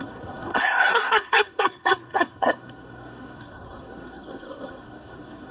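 A cat giving a quick run of short chirping calls, about eight in two seconds, that stops abruptly.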